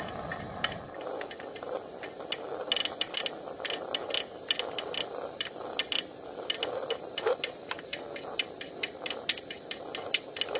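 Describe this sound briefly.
Hand tools working on a scooter engine: irregular sharp metallic clicks and scrapes of a wrench and pliers on a nut and stud.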